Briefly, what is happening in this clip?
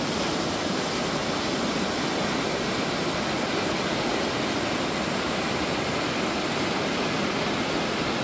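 Steady rushing of white water tumbling over the rocks and rapids of a mountain stream and a small cascade into a plunge pool.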